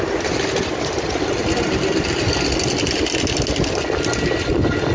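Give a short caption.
Tram running along its rails.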